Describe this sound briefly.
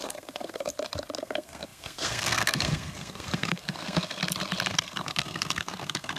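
Silicone bristle scrubbing glove rubbed and brushed against a microphone: a dense, crackly scratching made of many fine ticks, with a few short pauses.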